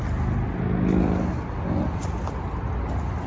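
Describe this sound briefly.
Steady low outdoor rumble of road traffic.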